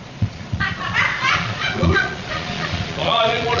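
Congregation laughing faintly, with a few soft low thuds of footsteps, building toward the end as a man's voice comes back in.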